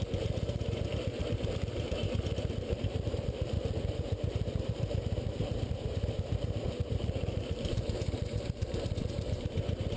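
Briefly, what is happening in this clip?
Motorcycle engine idling steadily, with a fast, even low pulse.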